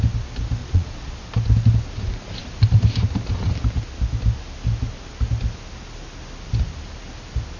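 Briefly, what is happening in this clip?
Typing on a computer keyboard: irregular runs of key clicks and dull key thumps, with short pauses between runs.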